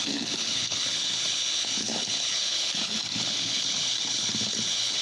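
Electric hand mixer running at a steady speed, its twin wire beaters whipping eggs and sugar into a thick foam for sponge cake batter.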